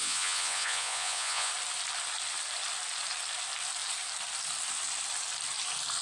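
Sliced onions dropped into hot oil in a kadai, sizzling and frying: the sizzle starts suddenly and then holds steady, with a sharp click about a second in.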